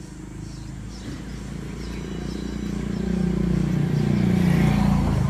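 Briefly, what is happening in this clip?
A motor vehicle driving past.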